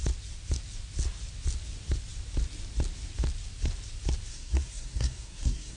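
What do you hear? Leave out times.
Close-up binaural sound of a reflexology foot massage.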